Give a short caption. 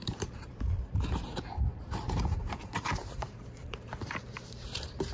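A cardboard box of a UV LED nail lamp being opened by hand: tape and flaps tearing and scraping, and the wrapping inside rustling and crinkling. The sounds come as scattered sharp clicks and knocks.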